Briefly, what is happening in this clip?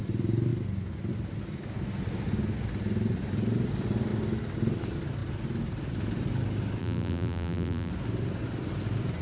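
Engines of slow, congested traffic, with motorcycles close by and buses and a truck around them, making a steady low noise that swells and eases as the vehicles creep forward.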